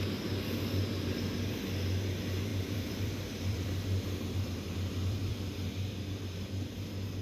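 A steady low motor drone, holding level without rising or falling, under an even hiss.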